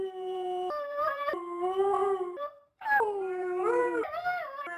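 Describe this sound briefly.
Siberian husky puppy howling.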